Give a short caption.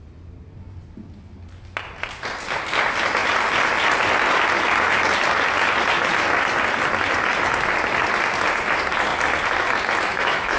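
Audience applauding.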